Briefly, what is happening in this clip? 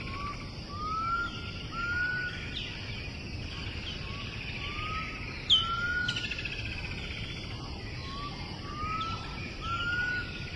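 Birds calling throughout, with short rising chirps often in pairs and quick falling whistles now and then, over a steady high hiss of insects.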